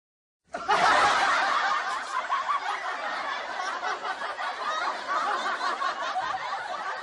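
A laugh track of many people laughing, cutting in suddenly about half a second in, loudest at the start and then going on at a steady level.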